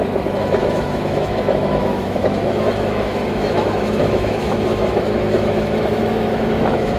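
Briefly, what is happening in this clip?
Car engine running steadily, heard from inside the cabin while driving a rough, rutted dirt track.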